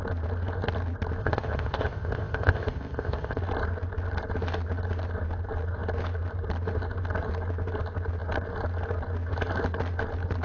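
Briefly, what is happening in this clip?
Steady low rumble of a mountain bike riding a dirt and gravel track, heard through a bike- or helmet-mounted camera, with wind noise on the microphone and scattered small knocks from bumps.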